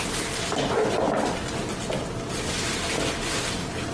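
Plastic desk-fan parts and packaging being handled: rustling and a few light knocks, busiest in the first second and a half, then fainter.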